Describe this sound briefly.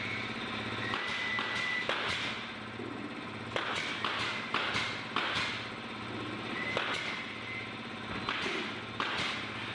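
Pneumatic beehive-box assembling machine firing nails into wooden box boards: sharp shots, often several in quick succession, over a steady low hum of machinery.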